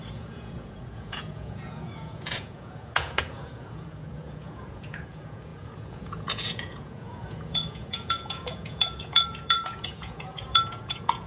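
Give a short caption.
A fork clinking against a bowl: a few separate clinks.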